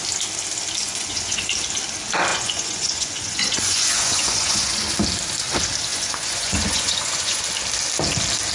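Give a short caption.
Chapli kebab patties shallow-frying in oil in a flat pan: a steady sizzle with scattered pops of spitting oil.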